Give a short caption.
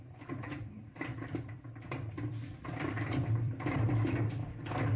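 Geared honey extractor spinning frames of honey in its galvanized drum: a steady low hum with a continuous fast clatter from the gears and the rotating basket.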